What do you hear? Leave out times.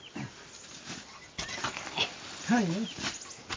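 Wet cow dung and leaf-litter bedding being scraped up and flung out of a cowshed, heard as irregular rustling, scraping bursts with short pauses between.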